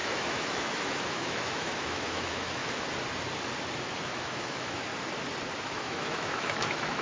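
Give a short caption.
Steady rain falling, the drops pattering on wet paving stones and leaves.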